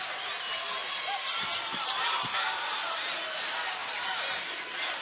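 Broadcast sound of a college basketball game: steady arena crowd noise, with a few knocks of the ball bouncing on the hardwood court.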